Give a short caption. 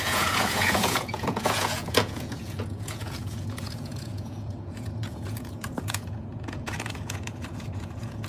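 Cardboard packaging and a plastic RC steering-wheel controller being handled during an unboxing: scattered light clicks and taps throughout.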